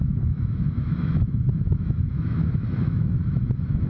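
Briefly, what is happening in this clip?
Wind rushing over the microphone of a camera on a moving motorcycle: a loud, steady rumble that covers the bike's engine and road noise.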